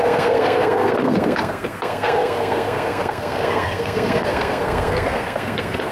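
Skateboard wheels rolling on an asphalt road, the rolling falling in pitch as the board slows, then a sharp clack about one and a half seconds in and a few fainter knocks.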